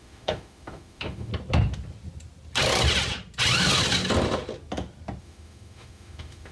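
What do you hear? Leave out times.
Corded electric impact wrench undoing a steering wheel centre nut: two loud bursts of hammering.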